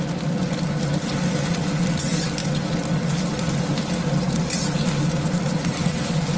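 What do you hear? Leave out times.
Rice and egg sizzling in an oiled wok while a metal wok spatula stirs and tosses it, with frequent light scrapes and taps of the spatula on the pan over a steady low hum.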